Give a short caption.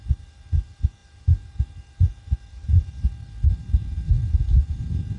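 A person's heartbeat picked up through a homemade stethoscope microphone on the chest.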